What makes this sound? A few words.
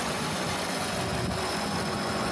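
tractor engine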